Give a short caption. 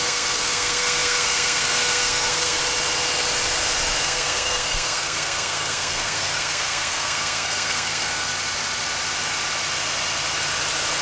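A 1965 Pontiac GTO's 389 V8 with Tri-Power triple carburettors fires up and runs at a steady idle.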